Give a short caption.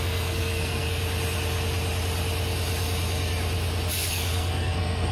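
Diesel locomotives idling with a steady low drone.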